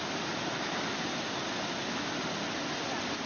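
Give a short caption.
Steady rushing of a river flowing over rocks, an even, continuous hiss.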